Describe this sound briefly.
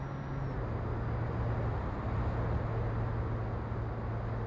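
Wind rushing over an onboard camera on an E-flite Opterra RC flying wing in flight, under the steady hum of its electric motor and propeller.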